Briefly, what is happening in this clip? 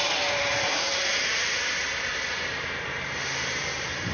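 Electric ducted fan jet (a Zagi flying wing with a 70 mm EDF) flying past.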